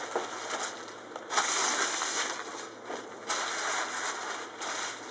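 Delta kite's fabric sail rustling and crinkling as it is rolled up by hand, in several uneven surges.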